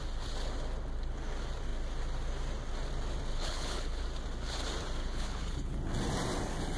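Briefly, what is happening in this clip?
Heavy storm rain and wind beating on a car's roof and windows, heard from inside the cabin.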